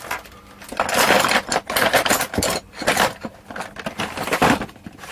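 Someone rummaging through small hard objects, with rapid, irregular clattering and rattling as bits are pushed about and knock together, while searching for a roll of insulation tape.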